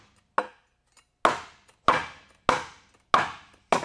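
Point of a steel pickaxe striking the end of a wooden board again and again: about seven sharp knocks, roughly one every 0.6 seconds, each ringing briefly.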